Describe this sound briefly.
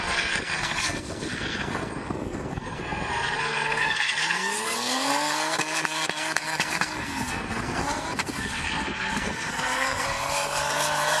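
BMW saloon drifting: its engine revs rise and fall again and again as the car slides, over tyre squeal and skidding on loose tarmac and dirt. The sound jumps abruptly a couple of times where shots are cut together.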